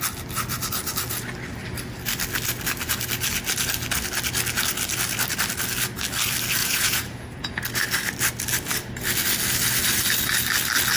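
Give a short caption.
Stiff-bristled brush scrubbing a rusty metal bottle opener in quick back-and-forth strokes, wet with cleaning solution, stopping briefly a few times.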